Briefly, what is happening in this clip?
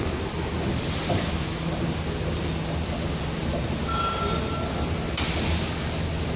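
Heavy truck's diesel engine idling steadily, under a steady hiss that the driver suspects is an air leak.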